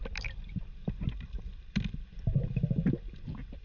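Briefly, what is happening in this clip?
Underwater sounds of a freediver through a camera's waterproof housing.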